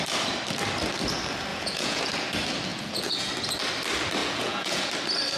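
Ball hockey play: sticks and the plastic ball clacking and knocking on the sport-court floor in a run of irregular sharp hits, with indistinct voices of players on the floor.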